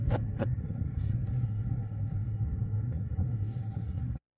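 Steady low wind rumble buffeting the microphone, with a quick run of short cries falling in pitch at the very start. The sound cuts off abruptly near the end.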